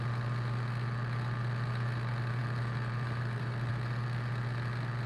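Hotpoint dishwasher's motor pump assembly running in the drain cycle with a steady low hum: the drain solenoid is energized, holding the diverter down so the pump sends the water out the drain line.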